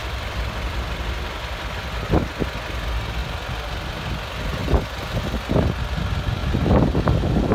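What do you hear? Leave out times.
A South Western Railway Class 159 diesel multiple unit passing slowly over a level crossing, its diesel engines running steadily.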